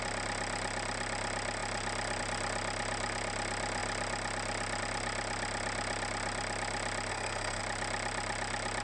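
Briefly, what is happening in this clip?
Renault 1.5 dCi (K9K) 90 hp four-cylinder common-rail turbodiesel idling steadily, still cold after a start at −7 °C, heard close up from the open engine bay.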